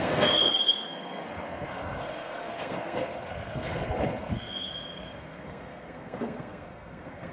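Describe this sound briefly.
Hankai Tramway Mo 601-type tram running close by.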